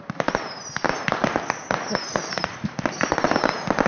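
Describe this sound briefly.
Thousands of bottle rockets going off at once: a dense, continuous crackle of hisses and pops, with louder bangs scattered through it and short high whistles now and then.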